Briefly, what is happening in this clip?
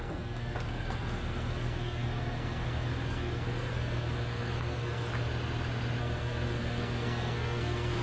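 Yard truck's engine running steadily under way.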